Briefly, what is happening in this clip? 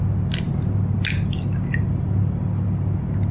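An egg being cracked and its shell pulled apart by hand over a glass bowl: a few sharp crackles.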